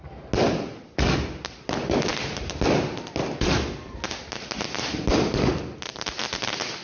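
Multi-shot aerial firework cake firing: shells going off with a sharp bang about once or twice a second, starting about half a second in. Dense crackling stars sound between and after the bursts.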